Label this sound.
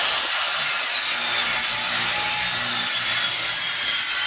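circular saw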